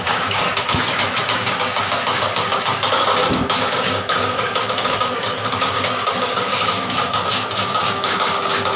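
Electric drain-cleaning machine running steadily, its spinning steel cable clicking and rattling as it is fed into a clogged bathroom floor drain.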